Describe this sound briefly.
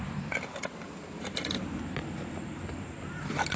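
Handling noise from a plastic bug-viewer container as its magnifying lid is worked off.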